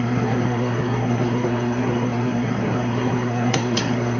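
Large stainless pot of water at a boil, giving a steady rushing noise over a constant low hum. Two light metallic clicks come a little before the end, as the wire skimmer touches the pot.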